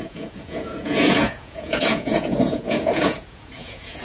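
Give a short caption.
Metal knocking, rattling and scraping as a stuck power supply is wiggled and yanked against a steel desktop computer case without coming loose.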